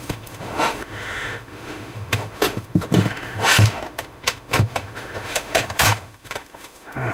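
The metal and plastic frame of an LCD monitor panel being bent and pried apart by hand: an irregular string of sharp clicks and clacks.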